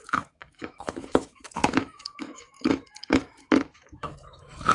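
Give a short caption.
Close-miked biting and chewing of pieces of Monastyrsky chalk coated in black paste and dusted with chalk powder.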